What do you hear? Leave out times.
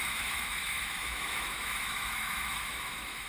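Jet ski running at speed, its engine drone mixed with the hiss of water spray and wind on the microphone. The engine pitch rises and falls a few times as the throttle changes.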